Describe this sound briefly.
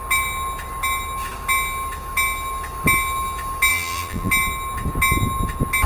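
EMD F40PH-2 diesel locomotives running light, a steady low engine rumble with a steady high tone and regular faint ticking.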